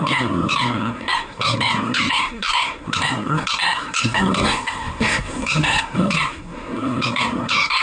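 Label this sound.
dog toy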